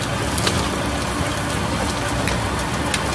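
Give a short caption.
Yakitori chicken skewers sizzling on a street-stall grill: a steady hiss with scattered light clicks.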